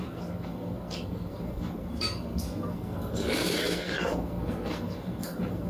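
Metal spoons and chopsticks clicking lightly against bowls as two people eat cold soup, with a short noisy slurp of soup from a spoon about three and a half seconds in.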